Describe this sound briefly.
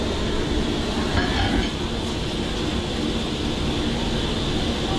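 Curry simmering and sizzling in a hot iron skillet over a steady background rumble, with a few clinks of chopsticks and metal on the pan.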